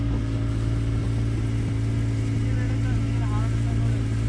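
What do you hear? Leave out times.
Motorboat engine running steadily under way, a constant even drone at one pitch, with the rush of water along the hull.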